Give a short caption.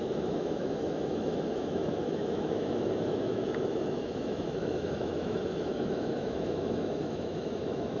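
Gas burner running with a steady low roar under a pot of boiling milk tea.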